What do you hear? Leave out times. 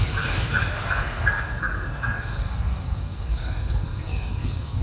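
Outdoor ambience of a steady, high insect drone, with a few short, falling chirps and two rapid stuttering call series, over a low rumble.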